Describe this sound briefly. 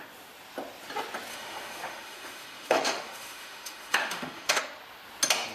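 Metal wrench clinking and knocking against the snowmobile's engine mount nuts and frame: irregular metallic clinks.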